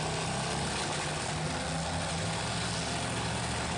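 Demolition-derby pickup truck engines running steadily at low revs, an even rumble with no crashes.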